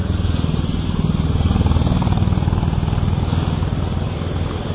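Road traffic: a motorcycle passing and a box truck approaching, with a low engine rumble that is loudest about two seconds in.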